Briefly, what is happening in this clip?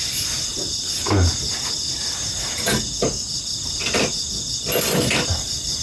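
Rice being scooped out of a metal pot with a serving spoon: scattered scrapes, clinks and knocks against the pot.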